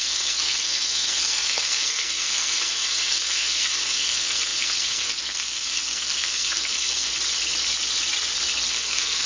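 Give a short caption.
Marinated fish pieces shallow-frying in hot oil in a pan over a low flame, giving a steady sizzle.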